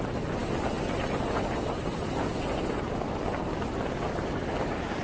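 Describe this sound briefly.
Steady rush of road and wind noise heard from on board a moving vehicle, even in level throughout.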